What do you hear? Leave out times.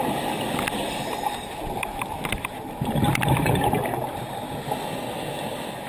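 Scuba regulator heard underwater.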